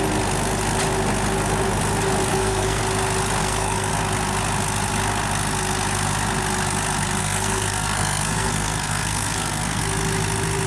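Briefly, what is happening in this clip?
Mahindra Arjun Novo 605 DI tractor's four-cylinder diesel engine running steadily under load as it pulls a tine cultivator through tilled soil.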